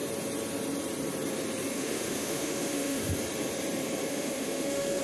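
Steady workshop machine noise from a CNC machining centre running: an even hiss with a faint steady tone through it.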